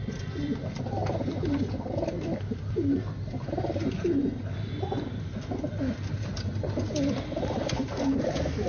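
A flock of domestic pigeons cooing together in a wooden loft, many low overlapping coos without a break, with a few faint light clicks among them.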